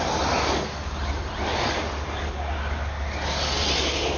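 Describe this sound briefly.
Typhon RC buggy on a 3S LiPo.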